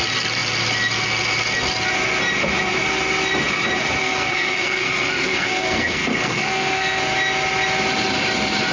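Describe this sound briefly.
DoAll C4100A automatic horizontal band saw running through its cutting cycle on metal tube, a steady machine noise with a constant high whine.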